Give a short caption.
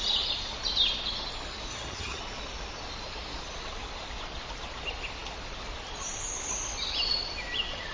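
Small birds chirping.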